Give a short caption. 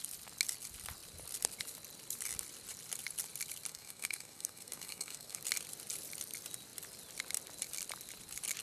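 Molten lava creeping over and crushing metal cans.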